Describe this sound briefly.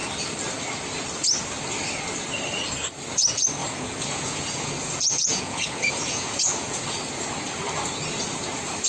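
Olive-backed sunbird singing: sharp, high-pitched chips and fast chattering trills in repeated bursts with short pauses between, the rapid 'trotol crewet' chatter.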